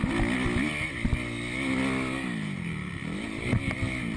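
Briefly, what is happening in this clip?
Motocross bike engine heard from on board, revving up and dropping back again and again as the rider goes through corners and jumps. Sharp knocks and rattles from the bike hitting bumps are scattered through it.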